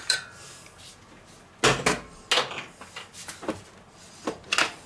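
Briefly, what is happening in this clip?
Irregular clanks and knocks of a stand mixer's stainless steel bowl being handled, a gloved hand scraping dough and the bowl knocking against the mixer, some strikes ringing briefly.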